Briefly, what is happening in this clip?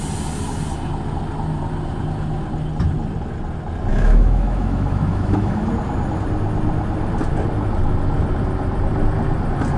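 Scania OmniLink city bus running.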